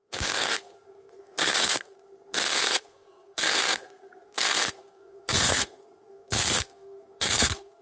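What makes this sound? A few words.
welding arc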